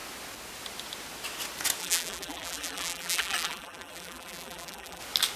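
Small plastic spoon of a Popin' Cookin' candy kit scraping and scooping candy powder in a plastic tray: a quiet run of scrapes and little clicks, then two sharp taps near the end as powder is pressed into the plastic cup.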